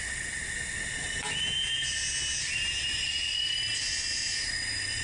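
Forest insects calling in a high-pitched chorus, a phrase repeating about every second and a half over a steady hiss. One sharp click a little under one and a half seconds in.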